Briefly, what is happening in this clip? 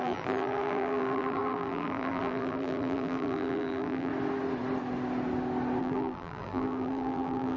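Union Pacific streamlined passenger cars rolling past on the curve.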